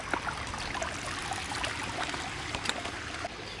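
Small rocky creek running into a pool, a steady trickle and babble of water with many faint small splashing ticks.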